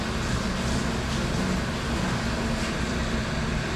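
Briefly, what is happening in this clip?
Commercial rack-conveyor dishwasher and dish-room machinery running with a steady hum and rush, broken by three short clatters.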